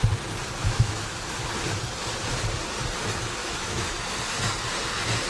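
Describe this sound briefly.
Louet XL drum carder being hand-cranked, its wire-toothed drums combing alpaca fiber while a small brush packs the fiber onto the big drum: a steady rushing hiss with a low rumble.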